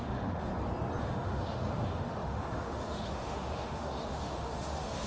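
Steady outdoor background rumble with a few faint, high bird chirps now and then, and a short hiss near the end.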